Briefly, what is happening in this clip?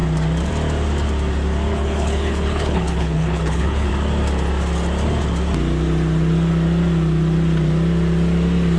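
Polaris RZR side-by-side engine running at low trail speed, its pitch rising and falling with the throttle.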